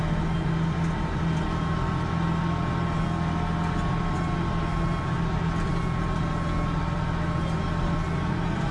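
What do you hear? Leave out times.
Volvo 4400 wheel loader's diesel engine running steadily under load while it pushes snow, heard from inside the cab.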